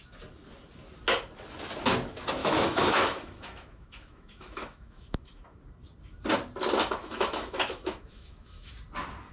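Irregular clunks and scrapes of things being handled and moved about, loudest between about two and three seconds in, with one sharp click near the middle.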